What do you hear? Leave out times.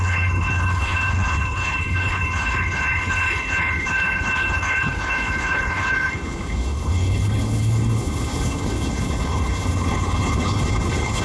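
ALP45DP locomotive at the rear of an EXO bilevel commuter train rumbling past and moving away, while the level-crossing warning signal sounds steady tones.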